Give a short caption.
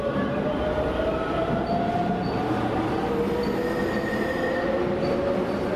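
Tobu 100 series Spacia electric train pulling out of the station and gathering speed. Its traction motors whine, rising slowly in pitch, over the steady rumble of the wheels on the rails.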